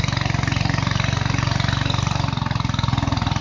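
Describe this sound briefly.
Motor of a river longboat running steadily while underway, a constant low hum, with a hiss of water rushing past the hull.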